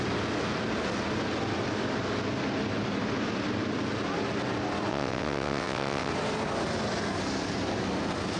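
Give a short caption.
A field of Road Warrior-class dirt-track race cars running laps under race power, their engines making a steady, loud, continuous din with no break.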